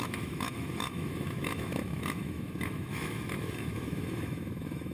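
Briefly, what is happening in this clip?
Racing ATV engines idling together: the rider's own Suzuki LT-R450 and the many race quads lined up around it, a steady low engine rumble.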